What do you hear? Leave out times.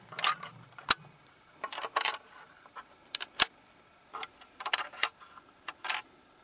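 Hunting gear being handled.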